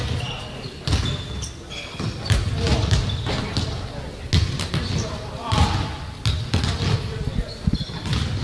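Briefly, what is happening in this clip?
Several basketballs bouncing on a hardwood gym floor, with many irregular, overlapping thuds. Voices talk in the background.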